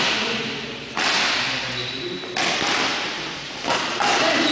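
Badminton racket strikes on a shuttlecock during a rally: sharp hits about every one and a half seconds, each echoing in a large sports hall.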